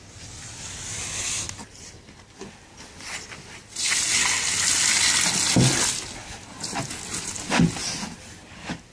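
Liquid Weber SAD-54 primer pouring in a thin stream from a plastic canister and splashing onto leafy ground, a brief hiss early on and a longer, louder one in the middle. Two sharp low thumps, about two seconds apart, are the loudest sounds.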